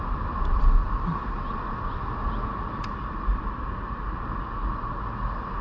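Steady hum of road traffic crossing the bridge overhead, with a low rumble of wind on the microphone.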